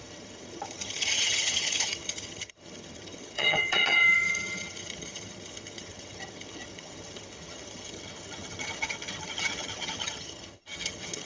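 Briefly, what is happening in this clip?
Mini pancakes sizzling in a frying pan as they are flipped with a slotted spatula.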